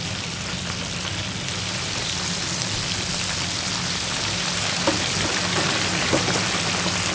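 King shrimp deep-frying in hot oil: a steady, dense crackling sizzle over a low hum, with a few louder pops about four and a half to six seconds in.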